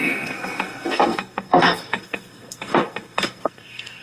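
Singer 127 sewing machine being tipped back and handled: a fading scrape, then several sharp metal knocks and clicks at uneven spacing.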